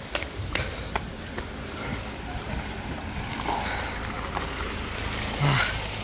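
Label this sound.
footsteps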